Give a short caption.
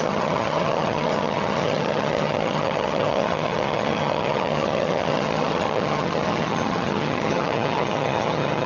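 Aquarium filter running: a steady trickle and splash of water with a low, even motor hum underneath.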